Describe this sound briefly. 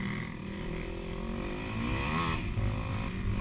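Dirt bike engine running under the rider, its pitch rising and falling as the throttle is opened and eased along the trail, with wind noise on the microphone.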